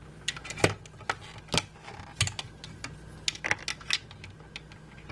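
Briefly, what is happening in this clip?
Hard plastic toy parts clicking and tapping irregularly as a small Hiro figure is handled and fitted onto the back of a large plastic Baymax figure.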